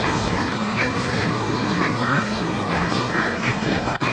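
Small birds chirping: many short, falling chirps, several a second, over a faint steady background hiss. The sound cuts out for an instant about four seconds in.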